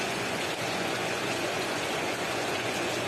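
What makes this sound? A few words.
rain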